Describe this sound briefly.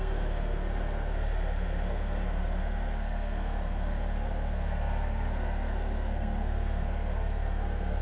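Bobcat S300 skid-steer loader's turbo diesel engine running steadily as it works its forks under a log.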